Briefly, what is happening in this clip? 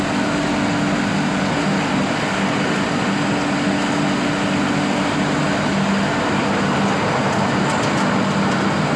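Olive oil mill machinery running steadily: a loud, even mechanical din with a low hum through it.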